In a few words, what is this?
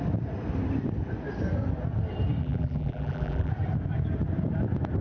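vehicle engine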